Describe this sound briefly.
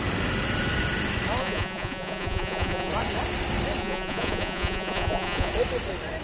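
Engines of queued cars and an auto-rickshaw running, a steady low rumble.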